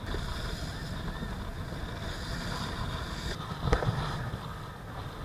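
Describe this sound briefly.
Wind rushing over a kiteboarder's action-camera microphone.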